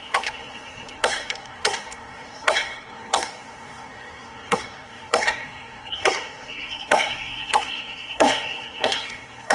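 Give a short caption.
Two large knife blades, one in each hand, chopping into a dead tree trunk.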